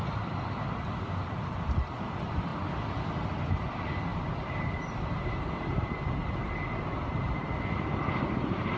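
Firefighting helicopter flying toward the listener, a distant engine drone with a thin high whine that grows stronger in the second half. Wind buffets the microphone throughout with an uneven low rumble.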